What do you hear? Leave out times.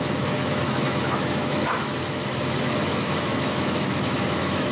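Wood lathe running steadily with a large wooden rolling-pin blank spinning on it, a constant motor hum.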